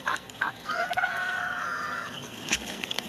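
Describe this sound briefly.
Domestic turkeys calling, with a strutting tom among them.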